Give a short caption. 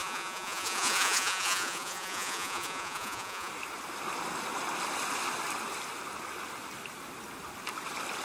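Ocean waves washing ashore on a beach.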